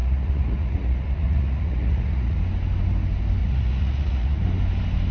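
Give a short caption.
A steady low engine drone, with wind rumbling on the microphone.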